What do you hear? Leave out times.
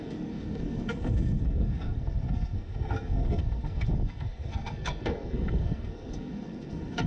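Wind buffeting the microphone in an uneven low rumble.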